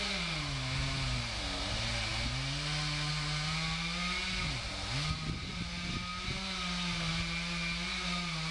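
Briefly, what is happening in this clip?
Chainsaw cutting through a tree trunk during felling, its engine pitch rising and dipping again and again as it loads up in the cut.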